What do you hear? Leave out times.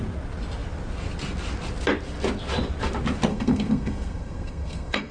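Kitchen knife slicing fried halloumi on a plastic cutting board.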